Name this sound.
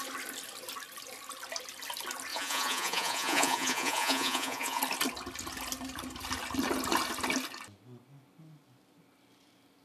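water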